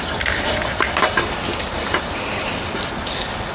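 A few light clicks and clinks of a small metal turnbuckle being handled, the sharpest about a second in, followed quickly by two smaller ones.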